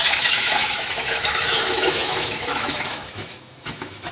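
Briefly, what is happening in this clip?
Milk poured from a plastic bowl into a stainless steel pot.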